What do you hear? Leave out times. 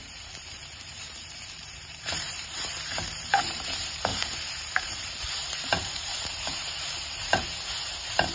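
Onions, chillies and aromatics sizzling in oil in a nonstick wok while being stirred with a spatula.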